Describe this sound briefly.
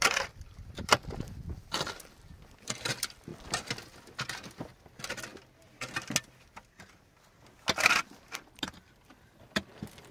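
Irregular scrapes and knocks with a few sharp clicks between them.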